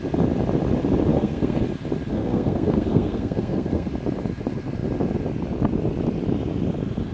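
Wind buffeting the microphone of a moving motorbike, over the running of the surrounding scooter and motorbike engines in dense street traffic.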